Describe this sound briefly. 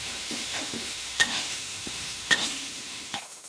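Ground white spice paste of shallots, garlic and candlenut sizzling as it fries in a little oil in a wok, stirred with a spatula.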